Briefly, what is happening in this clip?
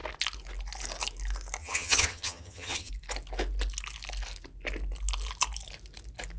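Close-miked crunching and chewing of crispy fried chicken coated in cheese sauce: dense, sharp crackles of the breaded crust with wet chewing between bites.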